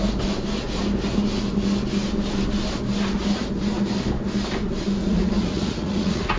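A hand rubbing over a Faller printed paper backdrop sheet, smoothing it onto spray-adhesive-coated wall board in repeated short strokes, a few a second, over a steady low hum.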